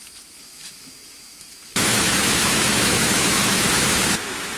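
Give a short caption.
A few faint clicks over quiet forest background.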